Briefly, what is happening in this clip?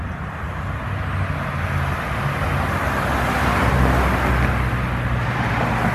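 A car passing by on the street.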